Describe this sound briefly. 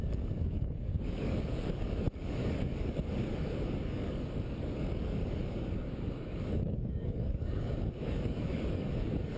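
Airflow buffeting the camera microphone of a paraglider in flight, a steady low rushing noise.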